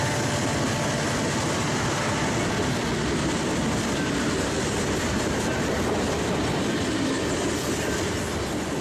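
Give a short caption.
Freight cars of a CP Rail mixed freight train rolling past at close range, wheels clacking over the rail joints.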